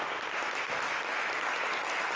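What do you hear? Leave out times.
Concert audience applauding: a steady, dense wash of many hands clapping.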